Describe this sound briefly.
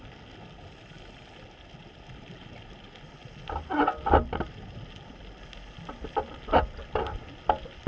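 Underwater recording.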